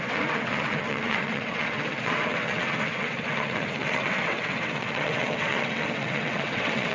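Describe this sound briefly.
Powerscreen mobile tracked crushing plant running and crushing demolition rubble: a loud, steady mechanical din, thick with the fast rattle of broken stone passing through the crusher and onto the conveyors.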